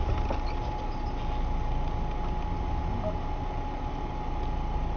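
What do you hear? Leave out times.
Off-road vehicle engine running at a steady idle.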